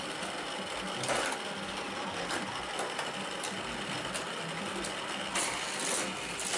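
Hot Wheels loop track set's battery-powered booster running with a steady whir, with toy cars clicking and clattering through it every second or so, more often near the end.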